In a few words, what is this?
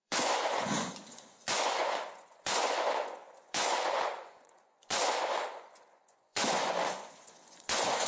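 pistol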